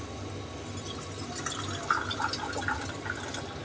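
Keema gravy simmering in an open pressure cooker over a gas flame: soft irregular bubbling pops from about one and a half seconds in, over a low steady hum.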